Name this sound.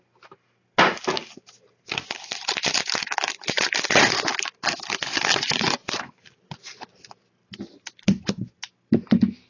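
foil wrapper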